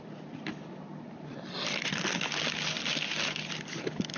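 Tissue paper crinkling and rustling as hands fold it back from a pair of sneakers in a cardboard shoebox, starting about two seconds in.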